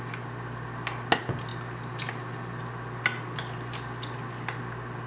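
A metal fork clinking against a glass bowl and dish while lifting wet souse (pork and cucumber in lime brine), with scattered clinks and soft wet stirring. The sharpest clink comes about a second in, over a steady low hum.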